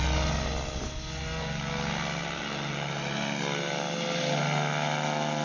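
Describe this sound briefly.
Electric Goblin 630 RC helicopter flying freestyle with its rotor head at 2,000 rpm: the whine of rotor and motor rises and falls in pitch as it swoops through passes and manoeuvres.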